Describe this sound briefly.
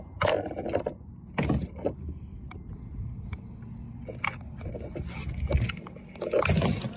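Close rubbing and handling noise of clothing against the microphone, with scattered sharp clicks and knocks, while a fishing reel is wound in to land a carp.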